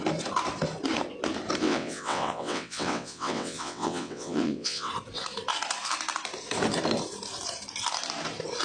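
Frosty ice being crunched and chewed in the mouth: a dense run of crisp cracks as the ice breaks between the teeth.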